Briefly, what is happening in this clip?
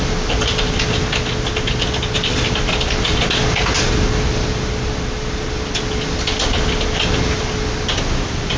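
A Siamese cat licking a person's hand: quick, irregular wet clicks of its tongue, coming in short runs.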